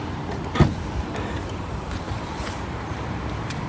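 Skoda Fabia hatchback tailgate being unlatched and opened: one sharp click-knock from the latch releasing about a second in, then a smaller tick near the end, over a steady low rumble.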